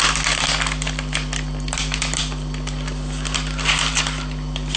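Parchment paper crinkling and rustling in short scattered bursts as a burger-smashing weight is pressed down on it, squashing a fried plantain half flat underneath.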